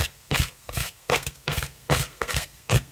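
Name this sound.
tapping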